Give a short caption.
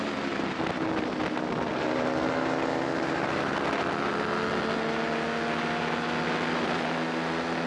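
Onboard sound of a 125 cc four-stroke prototype racing motorcycle engine at high revs.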